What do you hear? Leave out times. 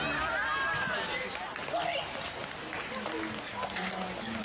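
Men's voices shouting and calling across an outdoor football pitch, unclear and at a distance, with a few sharp knocks mixed in.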